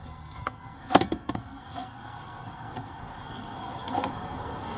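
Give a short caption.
Knocks and clicks of an aFe cold air intake tube and its coupler being handled and pushed into place in the engine bay.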